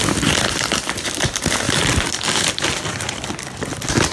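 A bag crinkling and rustling in irregular sharp crackles as items are put back into it.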